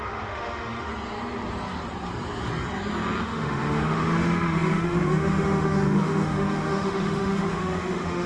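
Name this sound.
race car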